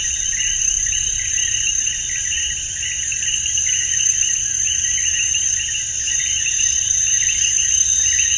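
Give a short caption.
Field insects chirping steadily in chorus.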